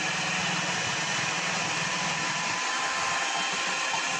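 Miyako 4-in-1 electric food processor running steadily at speed, a constant motor whir with a faint high whine, while it slices snake gourd.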